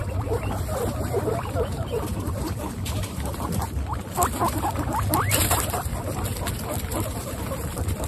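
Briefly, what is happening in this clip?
Guinea pigs squeaking in bouts of quick rising calls.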